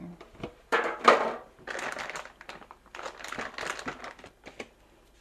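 Crinkling and rustling of a disposable aluminium foil loaf pan and a packet being handled. It comes in irregular bursts, loudest about half a second in, and dies away near the end.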